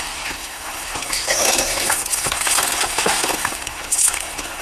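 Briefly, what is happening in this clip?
Keys and duty-belt gear on a police officer jangling and clicking as he climbs out of a patrol car and moves about.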